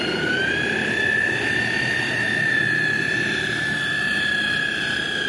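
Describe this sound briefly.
Handheld electric rotary polisher running with its pad pressed on a plastic car headlight lens, buffing out the yellowing.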